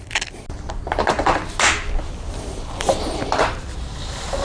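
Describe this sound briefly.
Scattered scuffs and sharp clicks of cycling shoes being handled and their cleats knocking and scraping against PowerTap P1 clipless pedals while the rider tries to clip in.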